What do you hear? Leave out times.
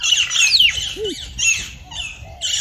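Many small birds calling at once.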